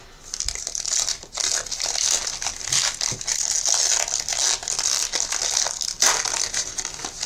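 Foil wrapper of a 2011 Panini Elite trading-card pack crinkling as it is handled and opened, with one sharp crackle about five and a half seconds in.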